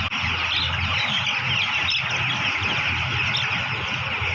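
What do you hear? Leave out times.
A large flock of 12-day-old broiler chicks chirping all at once in a dense, continuous chorus of high peeps, over a steady low machine hum.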